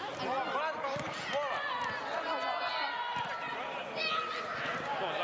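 Several men's voices shouting and calling to each other across a football pitch, overlapping, with a few short thuds underneath.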